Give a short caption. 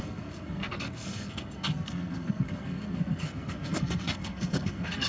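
Ramen noodles being slurped and eaten in repeated short bursts, over a steady low hum.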